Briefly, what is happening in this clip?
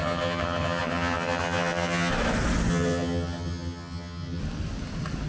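A car passing by.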